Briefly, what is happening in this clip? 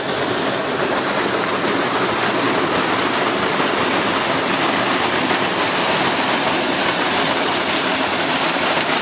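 Steady, even rushing noise, like running water, holding at the same level throughout.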